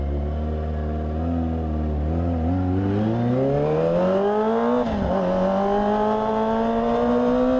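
A Kawasaki Ninja ZX-25R's 250 cc inline-four, running through a Yakuza R7 aftermarket exhaust, pulls away. It runs at low revs for a few seconds, then its pitch rises steadily, dips briefly at a gear change about four and a half seconds in, and climbs slowly again through the next gear.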